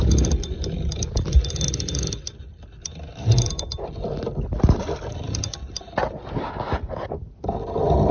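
Fishing reel being cranked while reeling in a hooked fish, its gears ticking and clicking unevenly.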